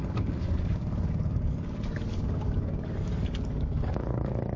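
Engine of a motorized outrigger fishing boat running steadily under way, a loud low drone.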